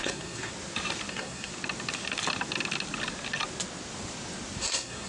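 Rustling with scattered small clicks and crackles, and a louder rustle just after the start and another near the end.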